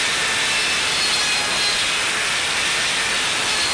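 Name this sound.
power tool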